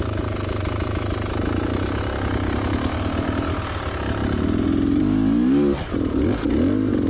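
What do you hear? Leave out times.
Beta Xtrainer two-stroke dirt bike engine running at low revs while crawling over rocks.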